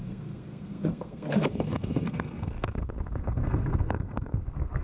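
A small toy train's electric motor hums steadily for the first couple of seconds. From about a second in, a run of irregular sharp clicks and knocks follows as the train clatters along a plastic track.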